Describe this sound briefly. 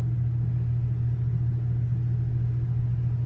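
Elevator car descending at speed: a steady low hum and rumble inside the cab.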